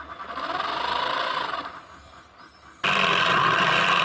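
Homemade mini saw driven by a salvaged DC motor, running with its upright blade moving. It grows louder as the speed knob is turned up, then drops back. About three seconds in it becomes much louder and harsher as the blade cuts through a thin sheet.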